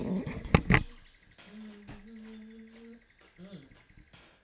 Soundscapes > Indoors
ambient sounds of a quiet evening visiting friends in the forest
ambient, chittychat, mic, rumbles